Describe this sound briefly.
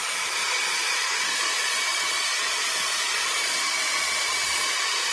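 A small handheld hair dryer running steadily at its maximum heat, blowing air onto a phone screen, with a thin steady high whine over the hiss of the airflow.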